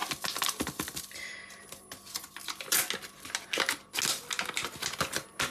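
Spice sachet crinkling and being squeezed and tapped as ground red pepper is shaken out of it, a run of irregular sharp crackles and taps.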